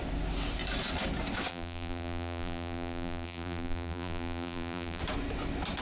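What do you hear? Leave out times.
Desktop PC running with a steady fan hum while its optical drive tray is worked and a CD-RW is loaded. Mechanical clicks and whirring from the drive, with repeated short bursts of handling noise.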